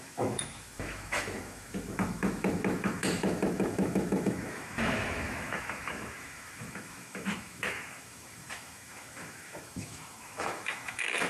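Hand-tool work on a car engine's metal parts: scattered sharp clicks and knocks, a run of quick even clicks at about five a second, and a brief hiss about halfway through.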